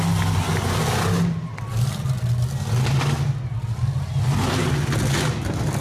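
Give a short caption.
Monster truck engine running loud and revving as the truck drives across the dirt arena, its note rising and falling with repeated surges of throttle.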